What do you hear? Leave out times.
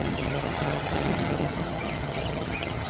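Autorack freight cars rolling slowly past on jointed track, with a steady low rumble and clatter of wheels on rail.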